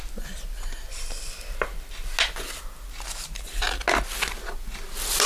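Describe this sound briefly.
A few sharp knocks and clinks as a glass oil jar, a small glass bowl and a carved stone pot are handled and set down on a floor mat.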